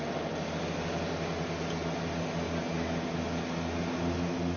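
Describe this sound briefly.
Cabin noise of a de Havilland Canada DHC-6 Twin Otter's two Pratt & Whitney PT6A turboprop engines in flight: a steady propeller drone with a high turbine whine.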